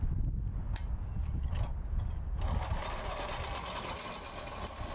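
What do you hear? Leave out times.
Hitch-mounted strap reel winding in a yellow flatbed trailer strap.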